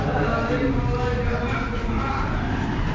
Calgary +15 5th Ave SW bridge
sound of the bridge on the +15 walkway Calgary
Alberta, Canada